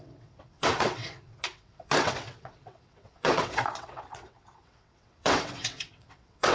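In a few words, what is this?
axe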